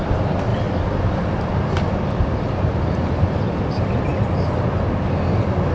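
Steady low outdoor background noise at a shotgun range, with a few faint, short high-pitched chirps and light clicks scattered through it.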